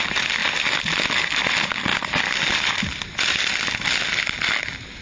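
Rushing flash-flood water splashing right at a wet camera's microphone: a dense, crackling rush full of sharp pops, dipping briefly twice.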